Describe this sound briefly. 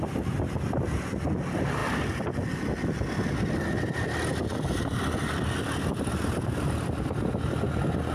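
Motorcycle on the move: steady wind rush over the microphone mixed with the bike's engine running.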